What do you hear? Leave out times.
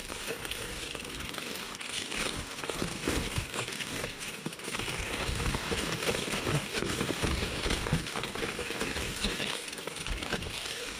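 Mountain bike rolling down a rough dirt and stone trail: tyres on loose ground with constant rattles and knocks from the bike over the bumps.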